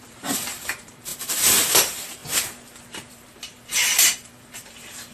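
Handling noises from a polyurethane crack-injection cartridge and a caulking gun: a few short rustles and scrapes, then one sharp click about four seconds in as the cartridge is fitted into the gun.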